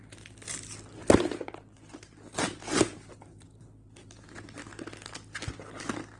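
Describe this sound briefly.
Tablet packaging being handled and unwrapped: irregular crinkling and rustling with scattered sharp clicks and knocks.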